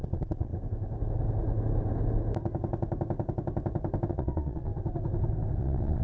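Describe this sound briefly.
Bell UH-1 Huey helicopter in flight, heard from inside the cabin: the steady drone of its turbine engine and transmission under the fast, even beat of the two-bladed main rotor.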